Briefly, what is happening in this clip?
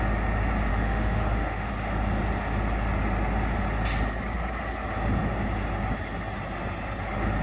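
Diesel engine of a heavy grapple-loader truck running steadily while its knuckle-boom crane loads debris.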